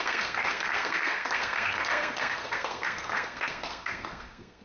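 Audience applauding, a dense patter of handclaps that dies away over the last second.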